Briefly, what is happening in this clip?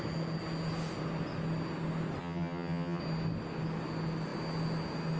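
BART train beside the platform: a steady mechanical hum with a constant low tone over a rushing noise, holding level without rising or falling.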